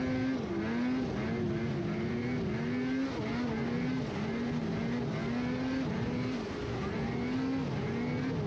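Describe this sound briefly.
Snowmobile engine running steadily at low speed.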